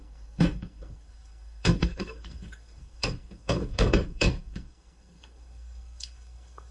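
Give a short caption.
A metal spoon clinking and scraping in a blender jar as thick blended hot sauce is scooped out.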